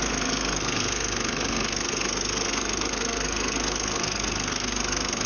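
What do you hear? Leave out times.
Husqvarna ST227P two-stage snowblower running steadily under load, its engine driving the auger and impeller as it chews through and throws snow.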